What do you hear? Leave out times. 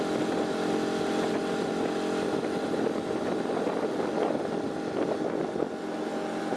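Suzuki 5 hp outboard motor running steadily at cruising throttle, pushing a small inflatable boat.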